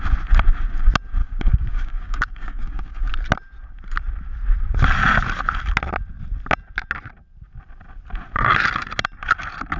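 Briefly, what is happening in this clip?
Handling noise from a GoPro Hero3 Black in its housing strapped to a Weimaraner moving through snow and grass: a steady low rumble with a rushing hiss and many sharp clicks and knocks.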